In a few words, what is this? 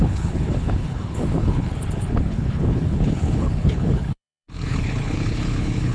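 dump truck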